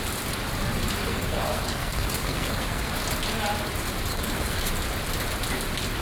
Aly., Ln., Sec., Xinyi Rd., Da’an Dist., Taipei City - Thunderstorms
Thunderstorms
Binaural recordings
Sony PCM D100+ Soundman OKM II
23 July, ~14:00